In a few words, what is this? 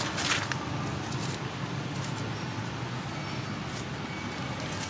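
dry leaves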